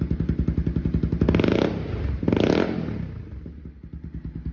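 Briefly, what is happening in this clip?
The single-cylinder four-stroke engine of a low-mileage (2,589-mile) 2012 Honda CBR250R, running on the bike.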